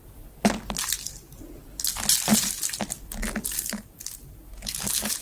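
Close-up wet mouth sounds: irregular smacking and slurping bursts with small clicks, starting about half a second in.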